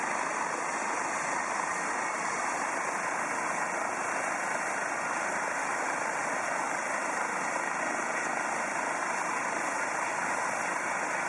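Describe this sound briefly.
Eurocopter EC135 helicopter running on the ground before lift-off: its twin turbine engines and spinning rotor make a loud, steady rushing noise.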